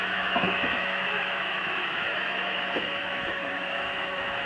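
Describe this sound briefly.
Pure Clean robot vacuum running across carpet: a steady whirring hiss from its fan and brushes over a low motor hum, with a few faint knocks.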